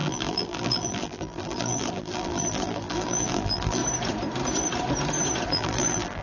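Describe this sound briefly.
Sewing machine stitching a zipper onto tent screen mesh.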